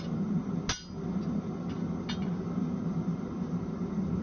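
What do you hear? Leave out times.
Steady low hum of a running forge.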